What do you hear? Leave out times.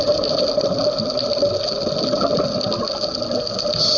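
Scuba diver breathing through a regulator underwater. Each breath is a short hiss on the inhale.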